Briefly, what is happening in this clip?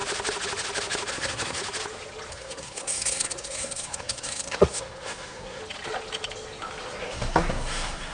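Lezyne hand pump inflating a motorcycle tyre through its valve.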